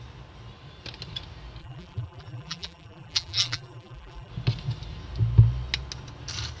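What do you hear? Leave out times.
Metal clicks and light taps as a square steel spindle is handled and slid into the rosettes of a pair of door lever handles.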